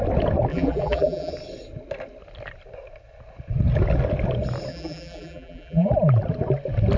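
Scuba diver's regulator heard underwater: three long bursts of exhaled bubbles rumbling past the microphone, a few seconds apart, with a brief whistling tone in the last one.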